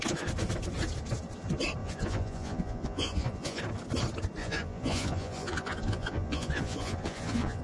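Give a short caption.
Plastic sink drain fittings being handled and fitted together: scattered light clicks and knocks of PVC pipe, flexible drain hose and slip nuts.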